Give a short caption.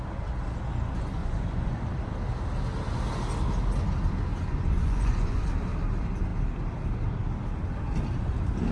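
Street ambience of motor traffic running close by, with indistinct voices.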